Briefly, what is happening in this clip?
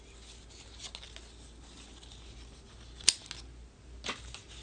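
Bonsai scissors snipping through the soft new shoots of a Ficus microcarpa, pruning them back to the first leaves.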